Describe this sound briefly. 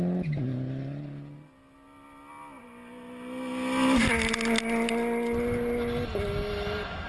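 Rally cars driven at full throttle on a gravel stage, one after another. Their engines rev up and drop back at each gear change.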